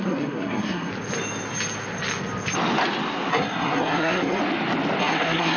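A slow train of steam locomotives hauled by a diesel locomotive rolling past: a steady rumble of wheels and running gear on the rails, with a thin high squeal from about one to two and a half seconds in.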